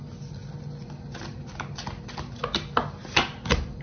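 A tarot deck being shuffled by hand: a run of soft card snaps and slaps that comes thicker about one and a half seconds in, with two sharper slaps near the end, the last one with a dull thud.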